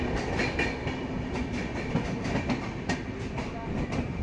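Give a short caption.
Train running close by at speed.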